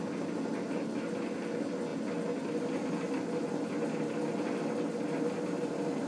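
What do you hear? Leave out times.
Metal lathe running slowly in screw-cutting, with its threading tool chasing an M50 x 1.5 thread on a steel collet-chuck body: a steady machine hum with a few held tones and a hiss.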